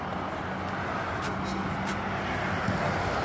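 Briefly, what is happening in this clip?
Road traffic noise with a low, steady truck engine drone, growing gradually louder as a heavy truck and a pickup approach.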